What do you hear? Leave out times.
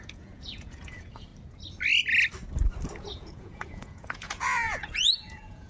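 A flock of house crows cawing while squabbling over scattered food: many short caws in quick, irregular clusters, often several birds at once, with brief lulls between.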